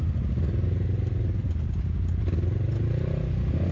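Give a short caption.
Polaris RZR side-by-side engine running under way on a dirt trail.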